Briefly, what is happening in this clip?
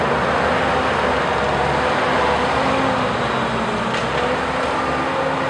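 Compact track loader running at high revs with a hydraulic brush cutter attachment spinning as it cuts through brush, a steady drone of engine and cutter.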